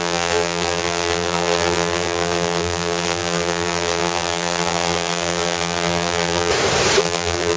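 Water rushing and churning in a sailboat's foaming stern wake as it sails fast in a 20–25 knot breeze, with wind buffeting the microphone. The rush is steady, getting louder near the end.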